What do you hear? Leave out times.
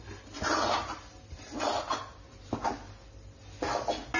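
Metal ladle and spoon scraping and clinking against a metal kadai while stirring a thick mixture of coconut and jaggery syrup, in irregular strokes with short pauses between them.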